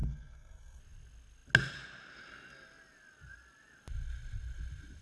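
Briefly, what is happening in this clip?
Aerial fireworks shells bursting overhead.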